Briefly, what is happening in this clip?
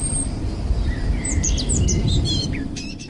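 Small birds chirping and calling in short, quick notes over a low steady rumble.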